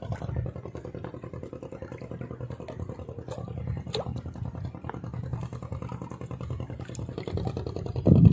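An engine running steadily at a low hum, with louder low rumbles about two-thirds of the way through and again near the end.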